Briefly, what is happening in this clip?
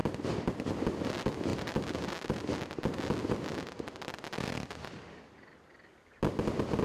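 A 120-shot, 30 mm firework cake firing in rapid volleys: a dense run of launch thumps, bursts and many sharp pops, coming in several waves with short lulls between.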